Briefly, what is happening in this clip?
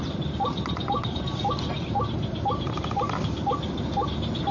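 White-breasted waterhen call played from an audio caller set beneath a decoy.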